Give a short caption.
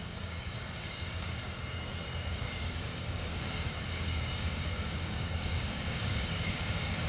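Three Tasrail TR class diesel locomotives approach and pass at the head of a freight train.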